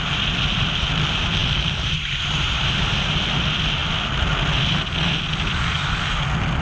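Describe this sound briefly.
Freefall wind rushing over a helmet-mounted camera's microphone, a loud steady roar.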